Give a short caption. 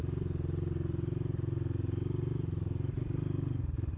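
Dirt bike engine running under way, a steady pulsing exhaust note with a few brief dips in level.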